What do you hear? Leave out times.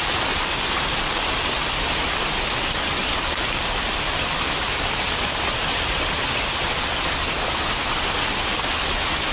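Steady rain falling, an even hiss that neither rises nor falls.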